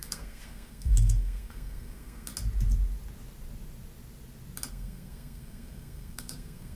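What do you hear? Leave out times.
A few scattered clicks of a computer keyboard and mouse.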